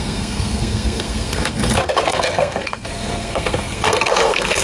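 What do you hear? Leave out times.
Car tyre crushing plastic toys and drink cans on asphalt: a series of sharp cracks and crunches.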